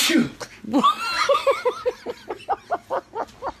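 A baby sneezing once, a sharp burst right at the start. From about half a second in comes a run of short rhythmic laughs, about five a second, growing fainter toward the end.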